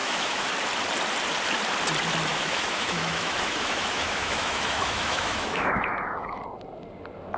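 Shallow creek water rushing steadily over rocks. About three-quarters of the way in, the microphone goes under the surface: the hiss cuts away and the water turns muffled and dull, with a few faint clicks.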